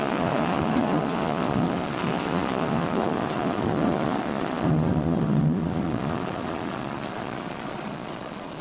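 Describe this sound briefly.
Thunder rumbling over steady heavy rain.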